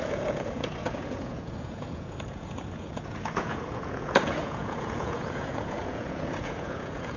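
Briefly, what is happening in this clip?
Skateboard wheels rolling over pavement with a steady rumble, broken by a handful of sharp board clacks and impacts.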